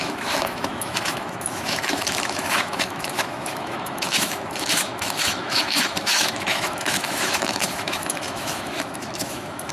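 A dog's claws digging and scraping at ice-crusted snow, with irregular quick scratches and crunches of the crust breaking up.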